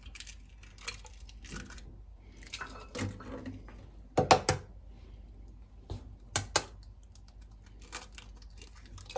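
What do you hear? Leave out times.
Raw eggs being cracked one by one into a tall clear beaker: scattered sharp taps and cracks of eggshell.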